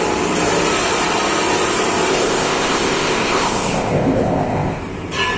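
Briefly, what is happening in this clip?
A paper dona (bowl) making machine running: a steady, loud mechanical noise with a strong hiss.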